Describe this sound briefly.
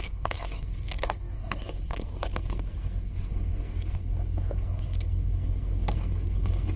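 Two people eating: chewing close to clip-on microphones, with scattered clicks and scrapes of spoons on plastic plates, over a steady low rumble.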